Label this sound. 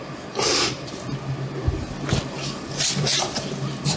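breathing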